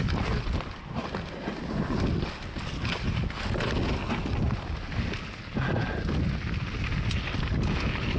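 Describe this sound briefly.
Mountain bike descending a dirt forest trail at speed: wind buffeting the action camera's microphone over the rumble of tyres on dirt, with frequent knocks and rattles as the bike runs over roots and rocks.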